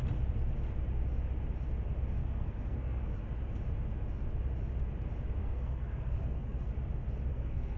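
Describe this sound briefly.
Steady low rumble of a lorry cruising at motorway speed, its engine drone and tyre and wind noise heard from inside the cab.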